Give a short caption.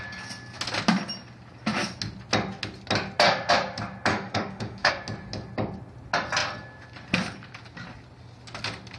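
Cordless hammer drill boring into a concrete balcony deck, drilling anchor holes at a railing post's base plate.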